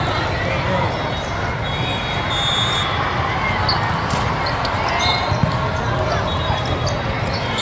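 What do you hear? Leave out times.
Indoor volleyball match in a large hall.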